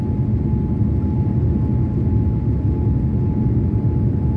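Jet airliner cabin noise heard from a window seat during the descent to land: a steady low roar of engines and airflow, with a thin steady whine above it.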